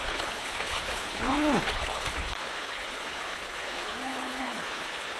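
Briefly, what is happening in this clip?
Shallow stream rushing over rocks, a steady water noise.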